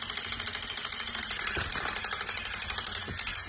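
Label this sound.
toy soldier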